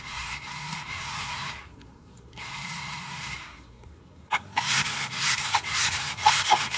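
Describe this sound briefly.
Hands handling the opened plastic shell and gear mechanism of a Poo-Chi robot dog: rapid irregular plastic clicks and rubbing, broken into several short pieces by abrupt cuts.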